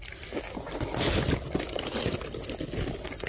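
Chip-shop paper wrapping crinkling and rustling as it is handled, faint and irregular, with a sharper crackle about half a second in.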